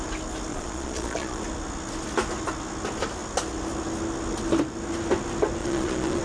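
Hermetic refrigerator compressor running on the bench with a steady hum, pumping air because it holds no refrigerant. A few scattered light clicks or knocks sound over it.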